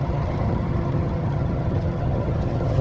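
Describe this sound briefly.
Heavy truck cruising, heard from inside the cab: steady engine drone with road noise from the tyres on wet asphalt.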